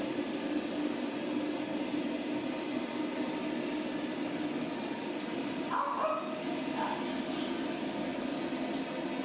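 Floor-standing pet grooming dryer blowing steadily, with a dog giving two short barks about five and a half and six and a half seconds in.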